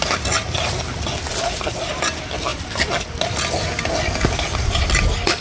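A spoon stirring curry in a small frying pan over a wood fire, with light scraping and clicking against the pan and a sharp clink about five seconds in.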